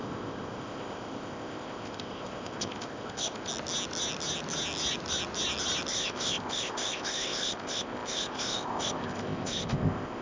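Spinning reel being cranked right beside the microphone: a rhythmic high-pitched whirring, about three pulses a second, starting about three seconds in and stopping just before the end.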